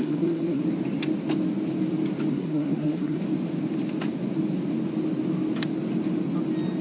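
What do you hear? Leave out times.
Airbus A330-300 cabin noise while taxiing: a steady low rumble from the jet engines at taxi idle, heard inside the cabin, with a steady hum and a few faint clicks.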